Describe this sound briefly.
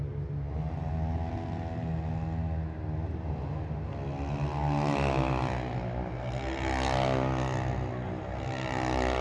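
Stunt motorcycles' engines revving hard over a steady engine drone.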